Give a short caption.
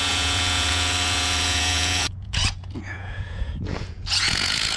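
Hilti Nuron TE4-22 cordless rotary hammer drilling into a concrete wall.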